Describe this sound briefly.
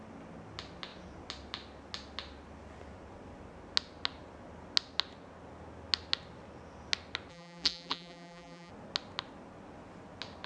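Irregular sharp plastic clicks, many in quick pairs, from remote-control buttons being pressed to step through a media player's menu.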